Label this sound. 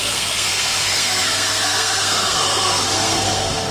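hiss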